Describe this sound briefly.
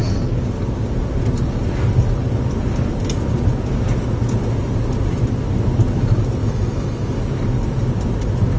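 Steady low rumble of a Kia Rio hatchback driving, heard from inside the cabin: engine and road noise on a wet road.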